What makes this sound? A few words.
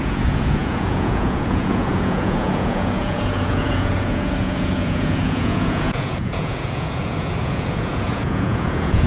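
traffic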